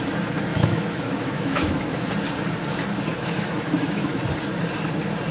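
Hands working shampoo through wet hair, a soft wet handling sound with a few faint clicks, over a steady low background hum.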